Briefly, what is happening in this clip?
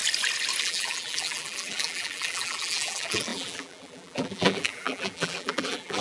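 Liquid poured from a plastic jug into a stainless steel bowl.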